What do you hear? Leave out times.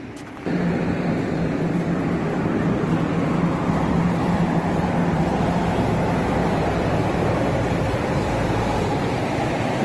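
Heavy diesel truck engine running loud and close, with a steady low hum over a broad rumble.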